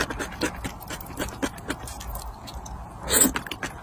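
Close-miked eating sounds: chewing a mouthful of glazed eel, with many small wet mouth clicks and smacks, then one loud breathy slurp of noodles a little over three seconds in.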